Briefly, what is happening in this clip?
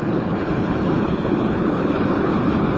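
Airflow rushing over an RC glider's onboard camera as the glider flies with its electric motor off. The steady rush swells and fades a few times.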